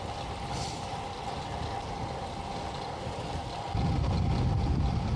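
Wind and rolling noise on a bike-mounted action camera's microphone while riding a road bike, with a faint steady hum. About four seconds in it jumps to louder, low wind buffeting on the microphone.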